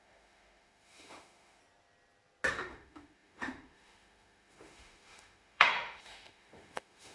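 Kitchenware being handled on a hob and counter: a stainless steel pot, its lid and a glass knocking and clinking. After a quiet start there are several separate knocks, the loudest about six seconds in, with a sharp click a second later.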